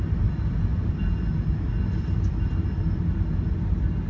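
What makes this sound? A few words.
train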